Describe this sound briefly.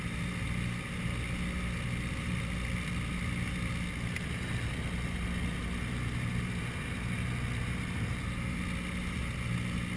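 de Havilland Chipmunk's piston engine and propeller running steadily, heard from the cockpit.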